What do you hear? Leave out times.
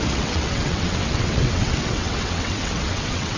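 Steady rain falling, with thunder.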